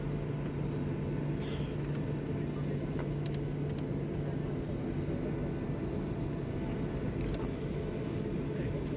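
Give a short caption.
Steady cabin noise of a jet airliner taxiing after landing: engines running with a steady low hum and rushing noise, with indistinct passenger chatter underneath.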